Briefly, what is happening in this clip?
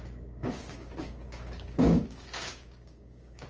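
Plastic parts bags rustling and crinkling as moulded plastic bumpers are unwrapped.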